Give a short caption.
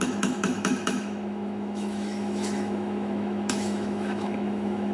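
Steady electrical hum of an induction cooktop, with a metal spoon scraping and knocking against a pan as thick black sticky rice is stirred.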